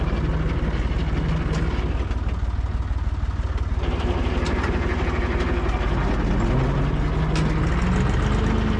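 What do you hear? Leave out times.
Ursus C-360 3P tractor's four-cylinder diesel engine running steadily under load while pulling a mounted boom sprayer.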